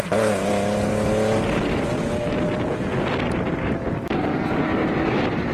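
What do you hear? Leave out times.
BMW E36 engine driven hard on a sprint course, its revs climbing and dropping again and again as the car accelerates, lifts and changes gear.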